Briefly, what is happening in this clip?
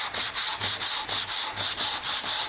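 Hand sanding block with sandpaper scrubbing back and forth over a hardened filler repair on a wood edge, feathering the filler down level with the wood.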